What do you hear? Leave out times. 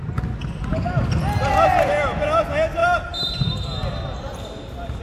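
Basketball shoes squeaking on a hardwood court and a basketball bouncing.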